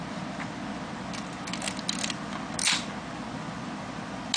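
Mamiya/Sekor 1000 DTL 35mm SLR's shutter and mirror firing twice, two sharp clacks about a second and a half apart, the second a little longer. A few faint small clicks from handling the camera come before the first.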